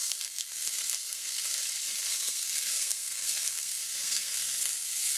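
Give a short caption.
Cut drumstick (moringa) pieces sizzling steadily in a hot metal karahi, with a constant hiss and crackle of frying. A metal spatula stirs and scrapes them against the pan.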